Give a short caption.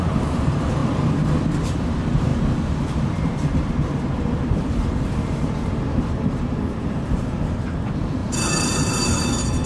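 Tram running along its rails, heard on board: a steady low rumble with a faint motor whine that rises and falls in pitch.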